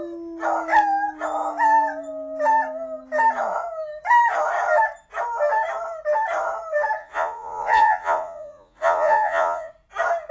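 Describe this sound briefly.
Two beagles howling together, their howls overlapping.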